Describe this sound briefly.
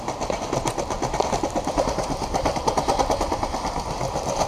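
Globe Big Blazer cruiser skateboard rolling over paving slabs.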